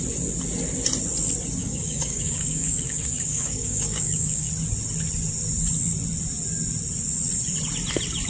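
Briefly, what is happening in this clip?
Rural outdoor ambience: a steady high-pitched insect chorus.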